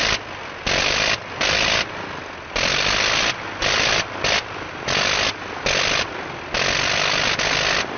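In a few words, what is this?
aircraft engine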